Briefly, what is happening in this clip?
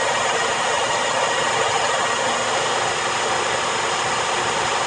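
Metal lathe running steadily while a boring bar cuts inside a 3-inch round collar, boring out the last of the hole to slip over a 2-inch shaft. A steady machining hiss with several constant whine tones over it.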